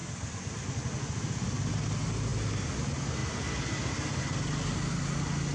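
A motor vehicle engine running steadily with a low hum, growing louder about two seconds in, over a faint background hiss.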